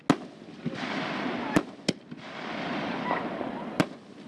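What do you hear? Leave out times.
Aerial bursts of a 5-inch canister fireworks shell: about eighteen sharp bangs at uneven intervals, with swells of rushing noise rising and fading between them.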